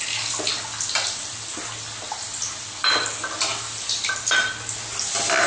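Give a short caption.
Potato Manchurian balls deep-frying in hot oil in a steel kadai on their first fry, a steady sizzle and bubbling under a low hum. A metal slotted spoon clinks against the pan several times.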